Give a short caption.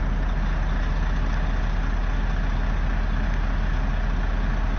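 Heavy diesel engine running steadily at an even speed, a deep continuous rumble that does not rise or fall.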